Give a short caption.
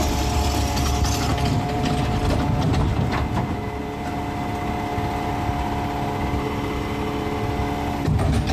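Peterbilt 520 McNeilus ZR garbage truck running close by, its engine steady, with air brakes hissing.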